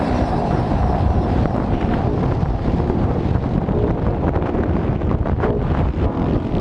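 Kawasaki KX450F motocross bike's four-stroke single-cylinder engine running under throttle, heard from an onboard camera with heavy wind buffeting on the microphone.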